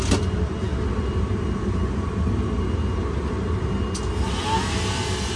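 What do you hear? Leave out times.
Steady low rumble of the Sunrise Seto/Izumo 285-series sleeper train running, heard from inside a carriage.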